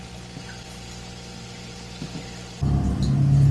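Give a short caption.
Aquarium filter and pump running: a steady hum with water trickling.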